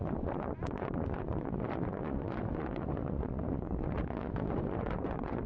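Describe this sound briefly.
Wind buffeting the microphone: a steady, loud rush that is heaviest in the low range.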